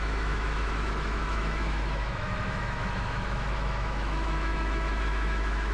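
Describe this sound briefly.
Farm tractor's diesel engine running, heard from inside the cab.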